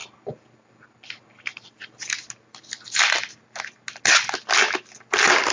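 A 2010-11 Panini Zenith hockey card pack's wrapper crinkling and crackling in a string of short bursts as it is handled and torn open, loudest in the second half.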